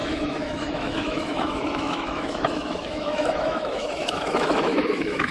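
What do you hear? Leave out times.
Giant Reign E+ electric mountain bike ridden over a gravel trail: tyres rolling and crunching over grit, the bike rattling over bumps, and a wavering hum from the Yamaha pedal-assist motor.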